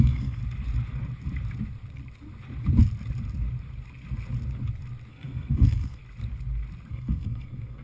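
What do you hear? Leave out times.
Open-water rowing boat under way, oars working steadily.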